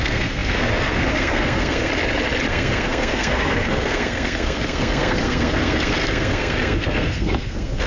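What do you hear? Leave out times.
Wind buffeting a rider-mounted camera's microphone together with mountain bike tyres rolling fast on a hard-packed dirt jump line. It is a steady low rumble with a few brief dips.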